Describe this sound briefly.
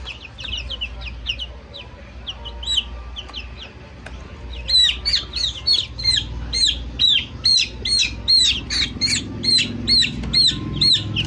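Newly hatched chicks peeping.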